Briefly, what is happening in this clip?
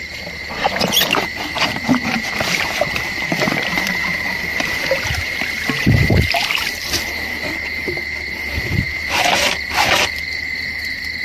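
Night insects, crickets, keep up a steady high trill. Over it come several short bursts of rustling and brushing through dry grass and reeds.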